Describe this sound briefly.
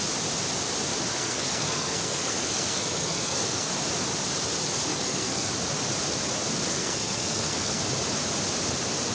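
Fast mountain river rushing through whitewater rapids over rocks: a steady, unbroken hissing rush of churning water.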